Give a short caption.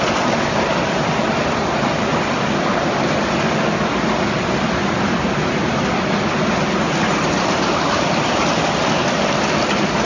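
Steady rushing of running water from aquarium filtration and plumbing, without a break.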